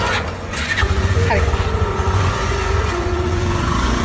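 Auto-rickshaw (tuk-tuk) engine running with a steady low road rumble, heard from inside the open passenger cabin while it drives along.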